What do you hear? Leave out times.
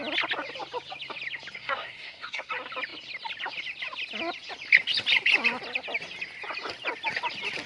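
A flock of chickens clucking while feeding: many short calls overlapping in a continuous chatter.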